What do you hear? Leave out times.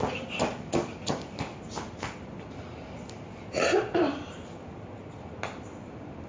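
Scattered light taps and clicks of footsteps on a tile floor.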